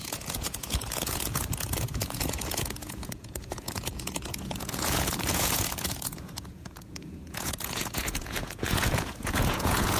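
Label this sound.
fabric tunnel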